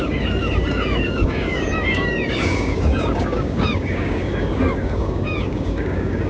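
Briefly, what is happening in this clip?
A feeding flock of seagulls calling, many short squawks overlapping without a break, over a steady low rumble of water and wind.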